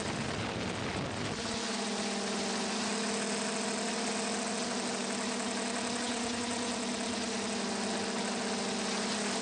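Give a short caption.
Quadcopter's four brushless motors and 9-inch propellers buzzing steadily, heard from the camera on board, with air rushing over the microphone.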